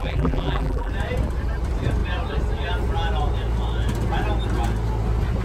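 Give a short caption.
Open-air passenger tram running steadily, with a constant low rumble and wind buffeting the phone's microphone, under indistinct chatter from passengers.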